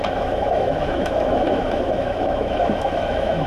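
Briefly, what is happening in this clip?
Underwater pool sound picked up by a submerged camera: a steady, muffled rushing and gurgling of water stirred by swimmers.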